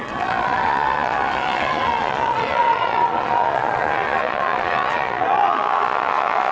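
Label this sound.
crowd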